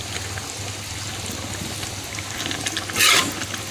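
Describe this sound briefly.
Thick beef rendang cooking down in a pan and being stirred.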